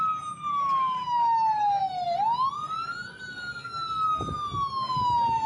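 Patrol pickup's siren on a slow wail: the pitch falls slowly, sweeps quickly back up about two and a half seconds in, then falls slowly again. A low engine rumble runs underneath.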